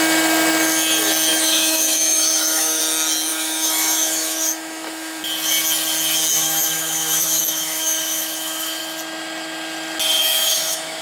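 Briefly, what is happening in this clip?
Hand-held circular saw cutting through a wooden board.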